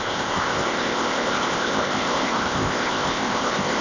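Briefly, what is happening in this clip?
Small waterfall pouring over a stone ledge into a stream: a steady rush of falling water.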